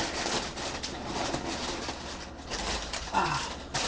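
Rustling and crinkling of packaging being handled while a part is unwrapped: a continuous scratchy rustle with many small clicks.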